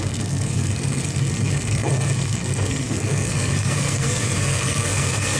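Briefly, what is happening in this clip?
A spatula stirring and scraping minced meat and potato frying in an aluminium pressure-cooker pot, the mince sizzling, with scattered knocks of the spatula against the pot. A steady low hum runs underneath.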